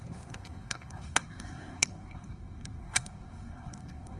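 Sharp plastic-and-metal clicks and snaps as the printer's fuser unit is handled and worked apart, about six at uneven intervals over a low steady hum.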